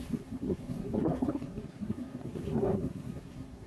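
Wind buffeting the microphone in gusts, a low rumble that swells strongly about a second in and again near three seconds.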